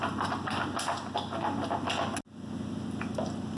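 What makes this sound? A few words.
tapping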